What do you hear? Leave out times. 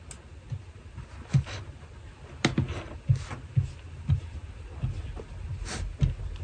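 Typing and clicking on a computer keyboard: irregular, scattered key taps and clicks.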